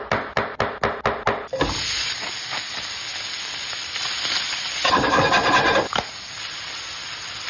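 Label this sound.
knife; frying pan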